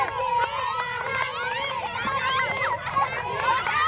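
A crowd of children shouting and calling out at once, many high voices overlapping with no break.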